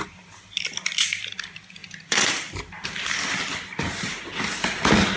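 Handling noise from a cardboard parcel being moved about: scattered knocks and rustling, with one loud knock near the end.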